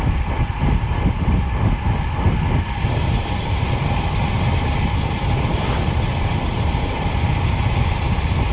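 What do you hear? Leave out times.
Wind rushing over the microphone and tyres rolling on rough asphalt at about 52 km/h. Over it is a steady, even buzz from the rear freehub of an Elite ENT 50mm disc wheel as the bike coasts downhill.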